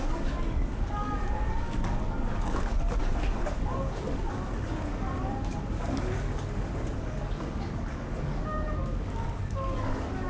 San Marco, Venezia, Italien - s. marco vallaresso
s. marco vallaresso, venezia
26 October 2009, 02:04